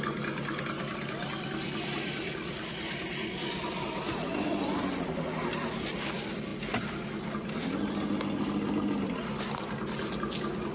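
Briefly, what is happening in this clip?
Radio-controlled crawler trucks' electric motors and gearboxes whining, the pitch rising and falling in several swells as the throttle is worked over logs.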